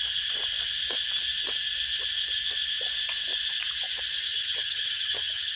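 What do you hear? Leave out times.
A steady, high-pitched chorus of insects runs throughout. Many short clicks and crunches of someone chewing and eating sound over it.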